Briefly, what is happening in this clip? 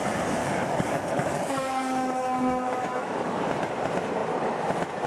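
Škoda-built class 163 electric locomotive hauling a passenger train past, wheels clattering over the rail joints under a steady rumble.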